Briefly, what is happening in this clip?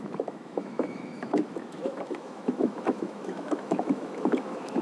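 Water sloshing and lapping around a fishing kayak, with many scattered light knocks and clicks.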